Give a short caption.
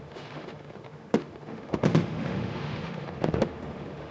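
Aerial firework shells bursting in quick volleys: repeated sharp bangs with crackling and rumble between them.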